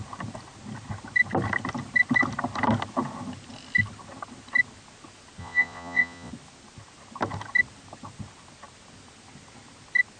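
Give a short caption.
Sea water slapping against a kayak hull, with repeated knocks and short high clicks from a spinning reel and rod being worked while fighting a fish.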